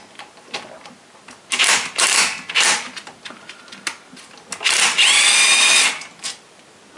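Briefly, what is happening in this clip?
Hand tools clattering and rattling.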